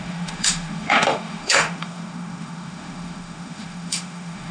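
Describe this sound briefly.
Irregular metallic clinks and clatters of pliers and other hand tools gripping the metal antenna base and being set down on a wooden tabletop.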